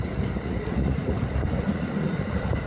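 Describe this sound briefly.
Amtrak Northeast Regional passenger train of Amfleet cars rolling past on the rails, its wheel and rail noise growing steadily louder.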